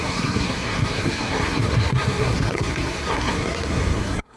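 Wind buffeting the microphone, with scattered sharp clicks and knocks. It cuts off suddenly near the end.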